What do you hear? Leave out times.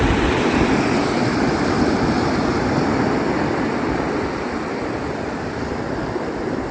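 Ocean surf breaking and washing up the sand in a steady rush.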